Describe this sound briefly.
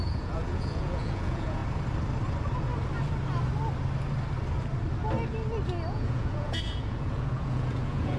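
Busy street traffic: vehicle engines running with a steady low rumble as vehicles pass, a short horn toot, and people talking indistinctly nearby.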